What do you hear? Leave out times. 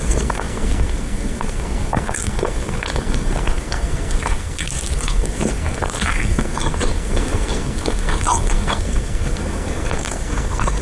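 Close-miked eating sounds from biting and chewing grilled chicken and basmati rice: a steady run of wet mouth clicks and short crunches.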